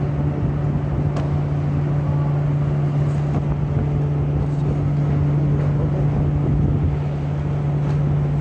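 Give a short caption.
Steady low hum of a veneer dryer and its fans running, with a few light knocks as veneer sheets are handled.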